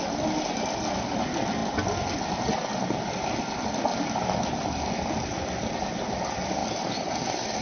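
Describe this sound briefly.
Steady low background rumble with faint, indistinct voices in the distance.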